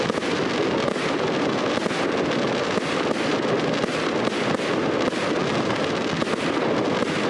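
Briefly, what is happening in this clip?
Aerial fireworks display.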